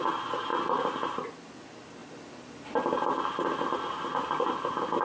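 Hookah water bubbling as smoke is drawn through the hose. There are two pulls: a short one of about a second and a half, then after a pause a longer one of about two and a half seconds.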